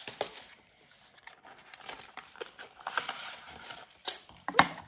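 Packaging being unwrapped and handled: rustling and scraping of wrapping and box parts with scattered light taps, and one sharp tap near the end.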